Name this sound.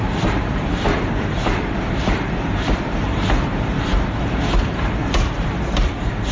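forging hammer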